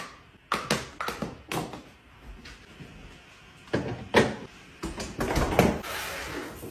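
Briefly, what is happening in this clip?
Baby bottles and their lids knocking and clattering as they are handled on a kitchen counter and set into a refrigerator.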